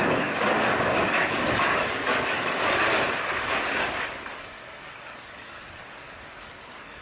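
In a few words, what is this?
rock dumping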